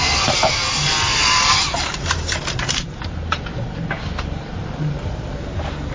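Building-site work noise: a hissing roar for about two seconds, then a string of sharp knocks and clicks over a low rumble.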